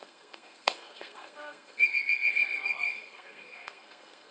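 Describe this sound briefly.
Open-air pesäpallo field sound: scattered sharp knocks and a few distant shouts from players.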